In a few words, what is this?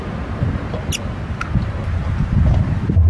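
wind noise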